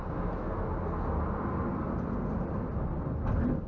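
Stadler Variobahn tram running with a steady low rumble, then one short, loud noise about three and a half seconds in.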